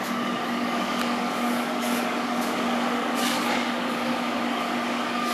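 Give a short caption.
Steady mechanical hum holding several even tones over a soft hiss.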